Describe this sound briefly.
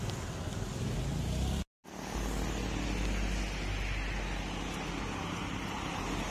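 Road traffic noise: an even rumble of passing motor vehicles.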